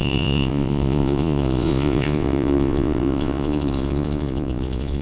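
Ultralight fishing reel clicking and ratcheting as a hooked fish, a channel catfish, runs and pulls line against the drag. The clicks come quickly and irregularly, growing denser toward the end.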